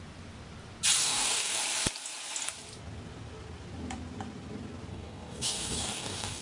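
Gram-flour-battered cauliflower pieces dropped into hot oil in a wok, sizzling in two loud spells, about half a second in and again near the end, with a faint hiss between.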